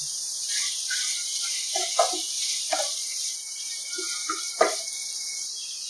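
Vegetable masala sizzling faintly in a nonstick pan as a spatula stirs it, scraping and knocking on the pan a few times, the sharpest knocks about one and a half and four and a half seconds in.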